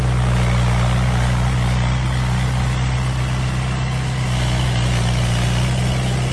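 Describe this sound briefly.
Kubota diesel tractor engine running steadily at constant speed while mowing grass, a low even hum.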